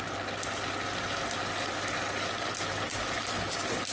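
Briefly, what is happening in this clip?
Minced meat and vegetables sizzling softly in a stainless steel pot on the stove.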